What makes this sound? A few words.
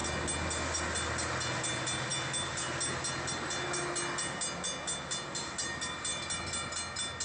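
crossing bell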